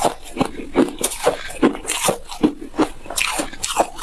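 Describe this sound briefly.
Close-miked chewing of a mouthful of frozen shaved ice.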